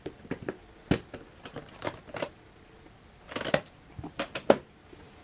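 Plastic VHS clamshell case being handled and opened, and the videocassette taken out and set down: a run of sharp plastic clicks and clacks, loudest about a second in and again about four and a half seconds in.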